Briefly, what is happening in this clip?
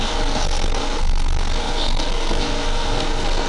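Loud, steady engine-like drone with a hum of several steady tones, carried over an online call.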